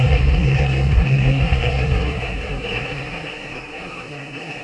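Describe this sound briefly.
A motor vehicle's engine hums steadily.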